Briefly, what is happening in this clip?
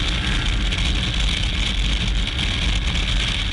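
Wind roar and engine noise of a KTM 990 Adventure motorcycle at road speed, picked up by a GoPro mounted on the bike: loud and rough.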